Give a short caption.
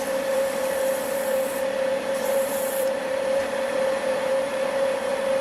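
A wood lathe runs with a steady whine while a hand-held pad rubs against the spinning painted wooden workpiece, making a steady rubbing hiss.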